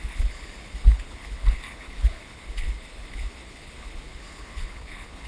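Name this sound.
footsteps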